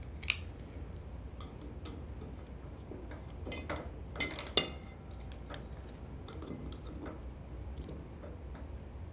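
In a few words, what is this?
metal parts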